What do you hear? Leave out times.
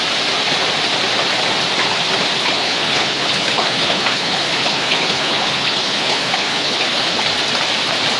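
Steady rain falling in the forest, an even hiss that holds at the same level throughout.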